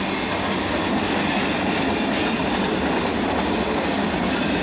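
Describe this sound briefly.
Freight cars rolling past close by: steel wheels running on the rails.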